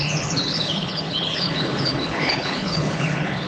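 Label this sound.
bird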